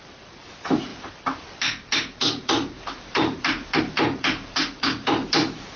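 Hatchet hewing a wooden spoon blank on a chopping block. After about a second of quiet, it makes a quick, regular run of sharp chopping strikes, about three a second.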